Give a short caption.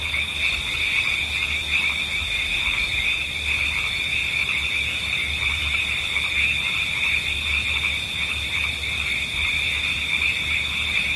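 A dense, steady chorus of many calling animals, high-pitched and unbroken, with a fine rapid pulsing.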